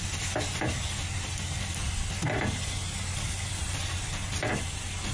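A spatula stirring penne in creamy sauce in a coated frying pan, with about seven separate knocks and scrapes against the pan. The loudest comes about two seconds in.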